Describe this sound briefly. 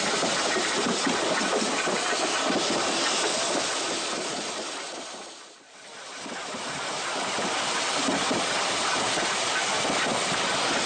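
Manx Electric Railway electric trams running along the narrow-gauge track, heard from an open car: a steady rolling noise of wheels on rail with clatter.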